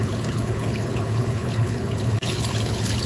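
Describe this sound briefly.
Battered chicken pieces sizzling as they fry in hot oil in a non-stick wok.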